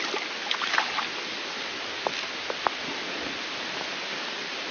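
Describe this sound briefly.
Steady hiss of rain falling on a creek, mixed with the water's flow, with a few sharp ticks and taps scattered through.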